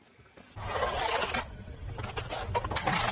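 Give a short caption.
Car tyre slowly rolling over objects and crushing them one after another: repeated crackling and crunching of breaking plastic and cardboard, in about eight separate bouts, over the low hum of the car's engine.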